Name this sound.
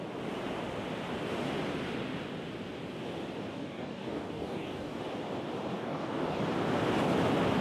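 ocean waves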